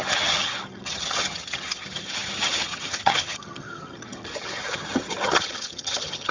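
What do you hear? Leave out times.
Plastic packaging crinkling and a cardboard box being handled while a computer mouse is unwrapped from its plastic bag, with scattered light clicks and knocks.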